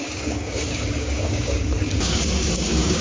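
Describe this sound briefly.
A few light steps.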